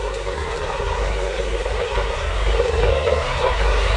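Suspense film score: a sustained drone of many held tones over a low rumble, the tones slowly rising in pitch and the whole swelling louder.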